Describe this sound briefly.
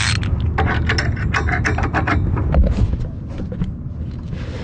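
Socket ratchet and open-end wrench tightening the steel harness bar's clamp bolts: runs of ratchet clicking, with metal tools clinking against the hardware.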